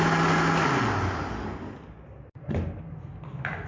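Electric blender running at full speed, grinding green chillies, onion, garlic, vinegar and oil into a chutney, then switched off about a second in, its motor hum falling in pitch as it spins down. A couple of light knocks follow near the end as the blender jar is handled.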